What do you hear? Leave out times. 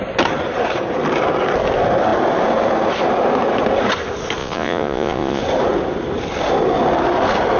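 Skateboard wheels rolling over concrete, broken by many sharp pops and clacks of the board during tricks and landings, and a grind along a ledge.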